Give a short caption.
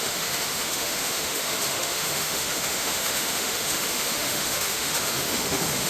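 Heavy cloudburst rain pouring steadily onto trees, pavement and a balcony.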